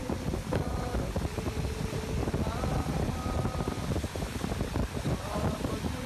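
Wind buffeting the microphone in a heavy, fluctuating rumble over the rush of sea waves breaking on the shore.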